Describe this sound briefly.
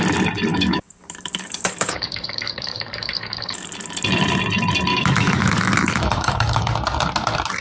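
Many marbles rolling and clattering in a continuous rattle along a wooden marble-run track and dropping into the plastic drum of a toy cement mixer truck.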